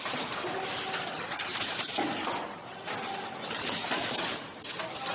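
Automatic factory production machine running through its repeating cycle: continuous mechanical noise with clatter, knocks and rushing noises that recur every second or two.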